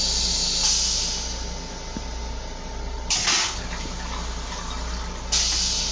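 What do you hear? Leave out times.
Flush cycle of the stainless-steel toilet in an LIRR M7 railcar restroom over the car's steady low rumble.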